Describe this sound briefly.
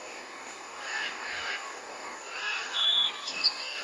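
Wild birds calling.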